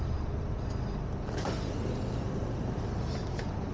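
Truck's diesel engine idling steadily, heard from inside the cab as a low rumble, with one sharp click about one and a half seconds in.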